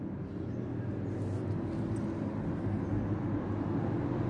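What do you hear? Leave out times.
Steady background street noise, a low rumble and hiss like road traffic.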